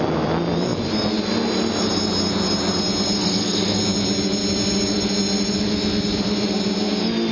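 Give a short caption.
Electric motors and propellers of a multirotor drone in flight, heard close up.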